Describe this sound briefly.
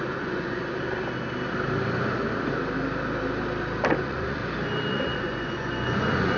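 Jungheinrich TFG 425 LPG forklift engine running as the truck drives slowly with a load, its note rising and falling a little.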